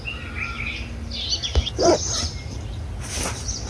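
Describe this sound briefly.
Wild birds chirping and calling in many short, high notes over a steady low background hum.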